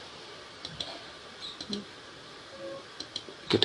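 A few faint, scattered clicks of a computer mouse over quiet room noise.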